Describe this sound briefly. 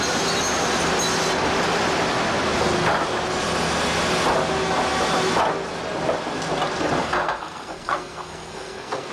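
Liebherr R964 hydraulic excavator's diesel engine running under load as its bucket digs into and scrapes through brick and concrete rubble, with crunching and clattering of debris.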